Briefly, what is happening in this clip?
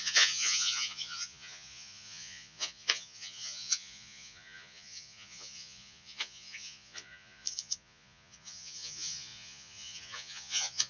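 Clear plastic and cellophane packaging crinkling and rustling as small craft supplies are handled, in scattered bursts with small clicks and taps.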